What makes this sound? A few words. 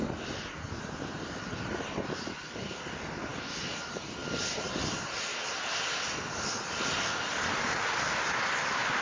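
airplane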